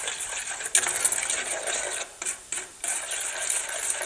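A spoon stirring butter, sugar and water in a metal saucepan over the heat, with a faint crackling sizzle as the butter melts without yet boiling. The stirring drops away briefly a little past halfway.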